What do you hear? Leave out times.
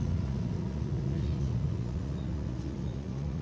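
Wright Axcess Floline single-deck bus under way, heard from inside the passenger saloon: a steady low engine drone whose pitch steps down a couple of times.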